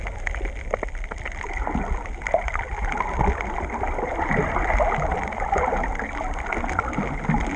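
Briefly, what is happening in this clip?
Underwater sound picked up by a submerged camera.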